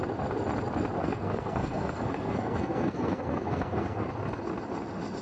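Cambodian bamboo train (norry) riding along the rails: a loud, steady clatter of its wheels on the track, with its motor running.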